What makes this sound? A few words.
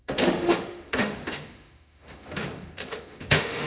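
knocks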